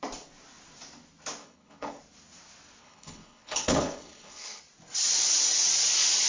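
A few soft knocks, then a door pushed shut with a sharp thump about four seconds in. About a second later a sink tap is turned on and water runs steadily.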